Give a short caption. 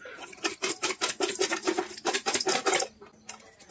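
Aluminium bowl and lid rattling and clattering fast as the covered bowl is shaken to toss the salad inside, in two spells.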